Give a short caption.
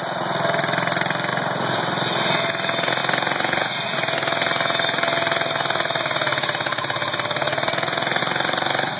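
Ottawa Buzzmaster tree saw's Wisconsin engine running steadily while its circular blade cuts into the base of a tree trunk. The engine note rises and falls slowly.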